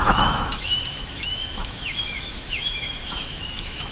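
A bird calling in the background: a series of short whistled notes, repeated roughly once or twice a second, some ending in a small downward slide. A brief rustle at the start.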